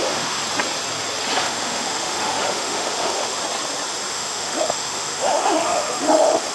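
Steady outdoor background hiss with a thin, constant high insect drone, and a few short faint animal calls about four and a half to six and a half seconds in.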